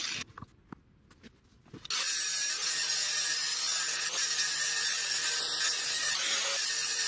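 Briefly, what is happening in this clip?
Angle grinder grinding the steel lip off the cheek of a Vespa 200cc crankshaft, so that it fits a 125cc engine case.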